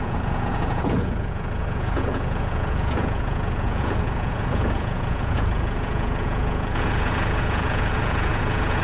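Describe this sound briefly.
Tractor engine running steadily.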